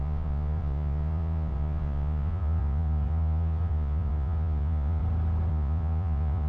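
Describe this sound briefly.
Cessna 172's piston engine and propeller droning steadily in cruise flight, heard inside the cabin over wind and airflow noise. The low hum shifts in strength a few times.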